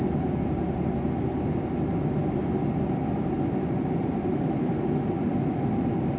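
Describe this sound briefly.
Steady in-flight cabin noise of an airliner: jet engine and airflow noise, heavy in the low range with a few faint steady hum tones, unchanging throughout.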